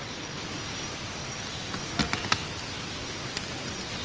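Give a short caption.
Steady background hiss with a faint high thin tone, broken by a handful of sharp clicks or taps.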